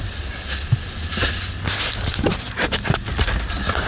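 Scattered clicks and knocks of a phone being handled inside a car, one sharp knock about halfway through, over a steady low rumble.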